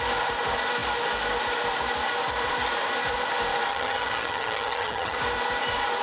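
Blendtec blender running at full speed, crushing ice and whole lemon quarters in water: a loud, steady whine over a grinding rush. It stops abruptly near the end.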